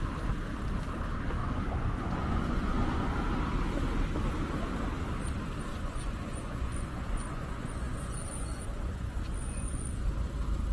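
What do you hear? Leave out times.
Road traffic: cars passing on a city road in a steady rumble.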